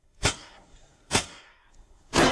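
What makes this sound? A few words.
gunshot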